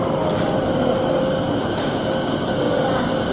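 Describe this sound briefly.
Electric train at a station platform.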